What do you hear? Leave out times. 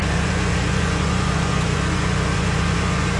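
Generac 15,000-watt portable generator engine running at a steady drone, under load while it powers a 5-ton central air conditioner.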